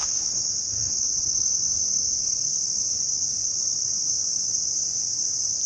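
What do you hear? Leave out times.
Steady, high-pitched chorus of crickets and other insects.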